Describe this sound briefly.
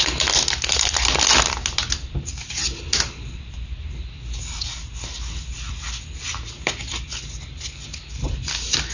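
Foil wrapper of a Pokémon TCG booster pack being torn open and crinkled.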